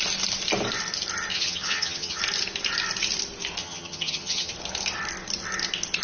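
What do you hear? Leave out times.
Katla fish steak frying in hot oil in a pan: a steady sizzle thick with tiny crackling pops.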